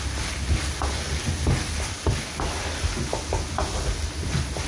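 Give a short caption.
Keema (minced meat) sizzling in a frying pan while a wooden spatula stirs it, with scattered scrapes and light taps of the spatula against the pan.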